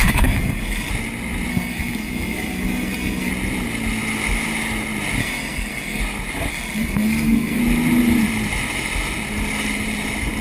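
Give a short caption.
Jet ski engine running steadily, its pitch rising and falling a few times with the throttle, with rushing water.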